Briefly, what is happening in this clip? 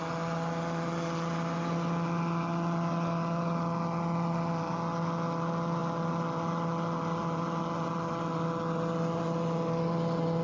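High-pressure drain jetter running.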